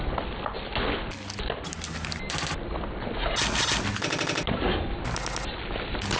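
Car tyre rolling slowly over a row of plastic drink pouches, bursting them one after another in a rapid, irregular run of pops and crackles, over the low steady running of the car's engine.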